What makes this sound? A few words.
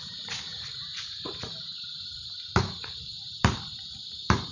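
basketball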